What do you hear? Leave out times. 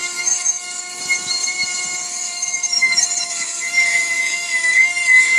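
Dremel rotary tool with a router bit running at high speed, a steady whine with hiss, cutting into the babbitt to clean up the oil hole in a Model T main bearing cap. The pitch wavers slightly as the bit is pressed into the metal.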